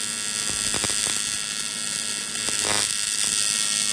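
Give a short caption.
AC TIG welding arc from an Everlast welder on aluminium, giving a steady electric buzz.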